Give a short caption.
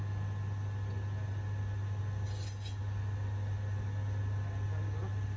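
Electric chicken-cutting machine with a circular steel blade running with a steady low motor hum.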